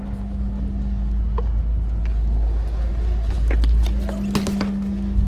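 BMX bike rolling over skatepark concrete: a low rumble that grows louder, under a steady hum. A few sharp clicks and knocks come from the bike about three to four and a half seconds in.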